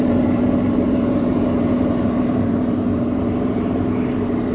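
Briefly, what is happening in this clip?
Robinson R44 II helicopter in flight: the steady hum of its rotor and six-cylinder Lycoming piston engine, fading slowly as it flies away.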